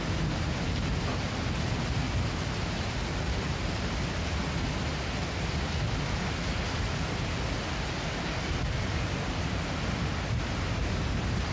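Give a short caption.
Steady rain falling, an even hiss with no let-up, heard from inside a wooden house under its sheet roof.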